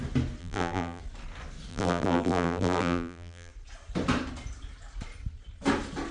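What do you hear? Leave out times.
Dishwashing at a metal sink: water running and splashing from a hose.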